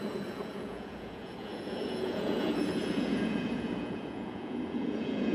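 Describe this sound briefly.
WESTbahn Stadler KISS double-deck electric multiple unit rolling past close by.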